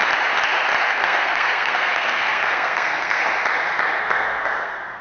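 Spectators applauding steadily, the clapping dying away in the last second or so.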